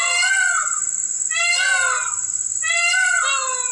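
A cat meowing three times, each meow under a second long with a rising-then-falling pitch.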